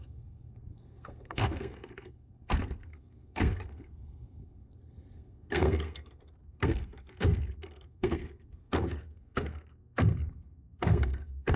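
A sledgehammer repeatedly smashing a plastic appliance housing against a wooden deck, with sharp cracking impacts. The first few blows come about a second apart, then from about halfway through a quick run of blows comes roughly every two-thirds of a second.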